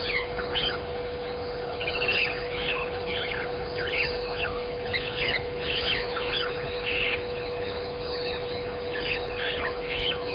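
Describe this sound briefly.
Many small birds chirping and calling over one another in a dense, unbroken chorus of short high notes, over a steady low electrical hum.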